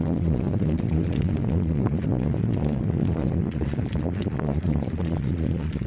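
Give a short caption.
Wind buffeting the microphone: a loud, steady low rumble that rises and falls, with faint ticks of footsteps on concrete.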